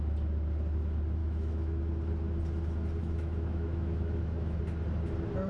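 Transit bus engine running with a steady low rumble and hum, no revving. A voice begins just at the end.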